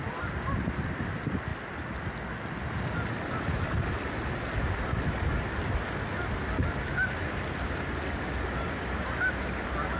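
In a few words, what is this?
wind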